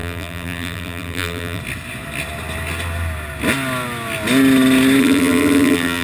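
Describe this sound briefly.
Yamaha YZ250 single-cylinder two-stroke motocross engine under riding load. The revs fall.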